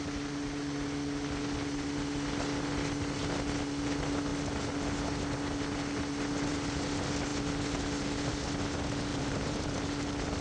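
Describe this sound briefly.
Motorboat engine running steadily at speed, a constant hum, with the rush of wind and water from the moving boat.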